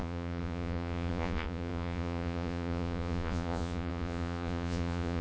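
Steady low rumble of running machinery, with a few sharp knocks over it.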